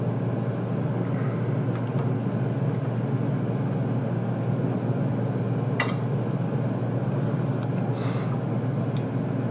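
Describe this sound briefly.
Steady low hum and rush of commercial kitchen equipment running, with a few short clicks of a fork against a plate.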